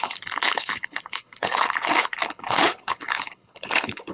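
Foil wrapper of a trading-card pack being torn open and crinkled by hand: irregular crackling and tearing of the foil, loudest about three seconds in.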